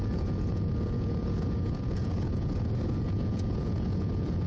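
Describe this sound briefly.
Steady cabin noise inside an Airbus A319-111 in flight: its CFM56 turbofans and the airflow over the fuselage make a constant low rumble, with a few steady whining tones above it.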